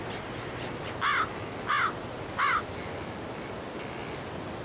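A crow cawing three times in quick succession, about two-thirds of a second apart, over faint outdoor background.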